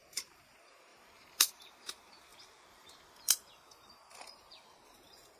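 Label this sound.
clicks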